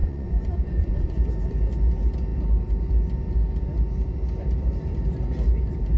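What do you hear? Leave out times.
Cabin noise inside an Airbus A320 taxiing on the ground: a steady deep rumble with the jet engines running at low power, carrying a faint, steady high whine.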